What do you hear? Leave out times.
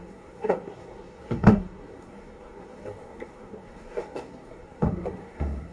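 A cardboard box being opened and a plastic chopper bowl lifted out: a run of separate scrapes and knocks of cardboard and plastic.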